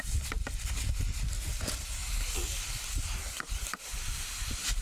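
Wooden spoon scraping and knocking against an aluminium pot as thick chikanda paste is pressed and smoothed down, giving scattered sharp clicks over a steady low rumble.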